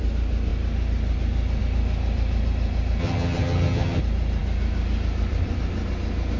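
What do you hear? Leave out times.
Ford Transit Custom van's diesel engine idling steadily, a low hum heard from inside the cab.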